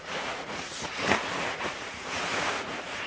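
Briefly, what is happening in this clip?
Nylon hammock fabric and an inflatable sleeping mat rustling and rubbing together as the mat is pushed into the hammock's mattress pouch.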